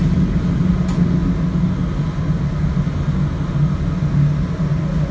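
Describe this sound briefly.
A JR Hokkaido 721 series electric train running, its low running tone fading out as it slows.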